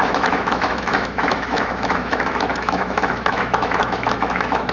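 Applause: many people clapping their hands.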